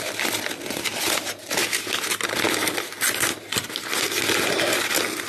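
Folded origami paper rustling and crinkling in the hands as modules are fitted together, in irregular short crackles.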